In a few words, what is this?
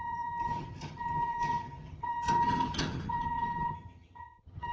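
level crossing alarm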